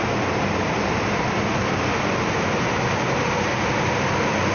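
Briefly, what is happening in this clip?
Steady running noise inside the car of an MTR M-Train electric multiple unit moving along an underground station platform: a continuous rumble of wheels on rail, with no distinct hits or breaks.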